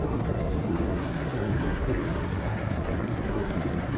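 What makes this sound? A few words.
motorcycle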